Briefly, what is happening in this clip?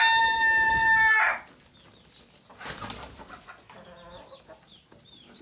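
A flock of domestic pigeons cooing low while they jostle and flap their wings.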